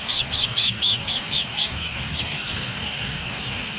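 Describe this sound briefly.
Osprey calling at the nest.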